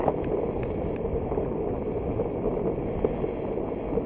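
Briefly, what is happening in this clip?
WALNUTT SPECTRA Silver electric skateboard rolling over pavement: a steady rolling rumble with a few sharp clicks scattered through.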